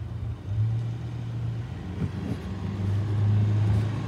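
Engine of a USPS Grumman LLV mail truck running as it drives slowly closer: a steady low hum that grows louder toward the end.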